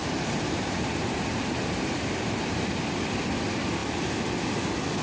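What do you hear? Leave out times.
Steady rush of fast-flowing floodwater from the typhoon.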